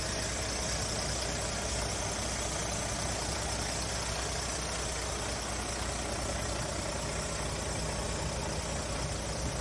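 Volvo FH truck's inline-six diesel engine idling steadily, with an even low drone.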